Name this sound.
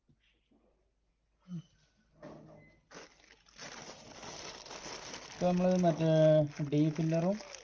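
plastic bag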